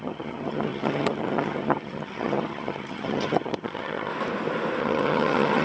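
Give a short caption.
Wind buffeting the microphone outdoors, crackling and gusting unevenly.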